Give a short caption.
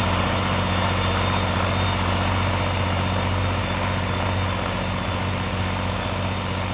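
Farm tractor's diesel engine running steadily under load while pulling a disc harrow through tilled soil, growing fainter as the tractor moves away.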